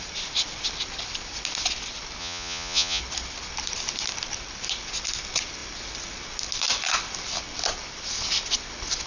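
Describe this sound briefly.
Phone-case packaging being handled: a paper leaflet and plastic tray rustling and scraping, with scattered crinkles and sharp clicks, the loudest a handful of crackles spread through.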